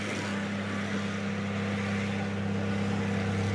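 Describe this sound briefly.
Lifted Ford mud truck on tractor-tread tyres running hard through a mud pit, its engine held at high revs with the pitch creeping slowly upward.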